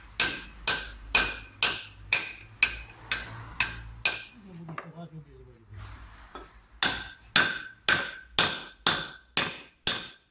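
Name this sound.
hammer and chisel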